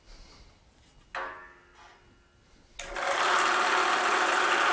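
A metallic clank that rings briefly about one and a half seconds in, then a metal-cutting saw for aluminum stock starts suddenly about three seconds in and runs steadily.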